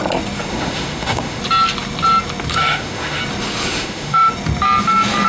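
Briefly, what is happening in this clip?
A click.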